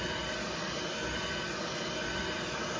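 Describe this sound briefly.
Hand-held hair dryer running steadily, a rush of air with a faint high whine, drying a wet watercolour wash on paper.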